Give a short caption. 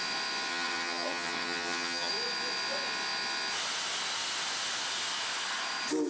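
A standing 2-8-2 steam locomotive hissing steam steadily.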